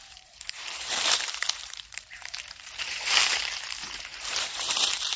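Crinkly sheet material being handled and moved about, rustling and crinkling in irregular bursts.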